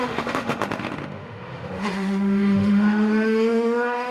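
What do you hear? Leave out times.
Single-seater race car engine revving in quick blips with a burst of sharp cracks.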